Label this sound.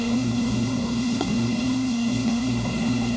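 puppy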